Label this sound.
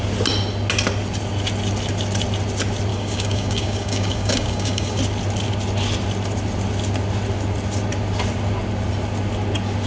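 centrifuge rotor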